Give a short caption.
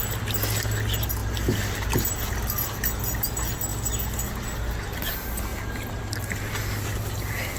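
A dog eating watermelon chunks from a plate: chewing, with a few clicks and jingles of its chain collar, over a steady low hum.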